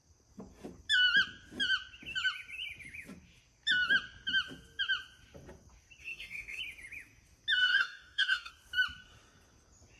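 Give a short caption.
A toucan calling.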